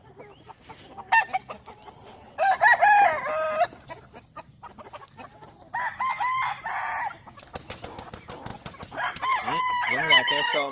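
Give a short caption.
Roosters crowing.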